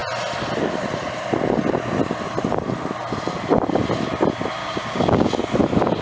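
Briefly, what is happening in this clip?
Case IH Axial-Flow combine running steadily while harvesting corn.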